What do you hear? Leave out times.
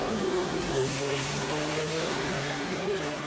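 1974 Nissan Skyline drag car's engine.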